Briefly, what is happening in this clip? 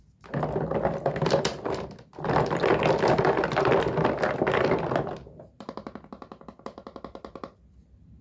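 Plastic toy fruit and vegetable pieces clattering and splashing in the water of a toy kitchen sink in loud irregular bursts.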